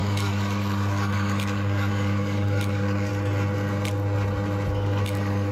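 Small electric screw oil press running steadily as it presses pumpkin seeds, a low motor hum with a faint click about every second and a quarter.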